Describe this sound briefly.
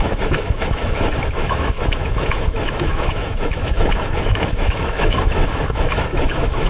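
Wind buffeting the microphone over the slap and splash of choppy waves against a small boat's hull, with irregular knocks.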